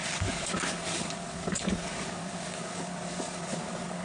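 Steady low electrical background hum, with a couple of short sharp clicks about one and two seconds in.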